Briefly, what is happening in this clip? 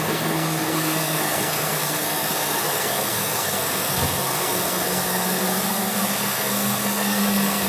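A steady fan-like whoosh with a faint low hum runs throughout.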